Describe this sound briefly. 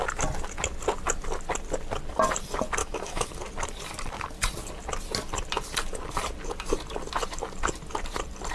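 Close-miked chewing and biting of cheese-baked pen shell clam meat: wet mouth sounds and many small clicks.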